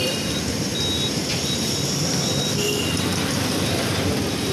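Steady outdoor city street noise with a traffic rumble and a few brief high-pitched tones.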